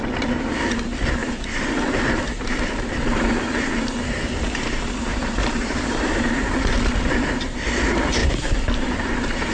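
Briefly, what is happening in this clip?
Mountain bike riding noise: tyres rolling on a dirt trail, wind rumbling on the microphone and the bike rattling over bumps, with a steady hum underneath and scattered knocks.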